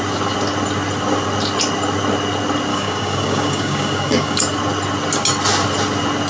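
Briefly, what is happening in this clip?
Pull-tab drink can being opened.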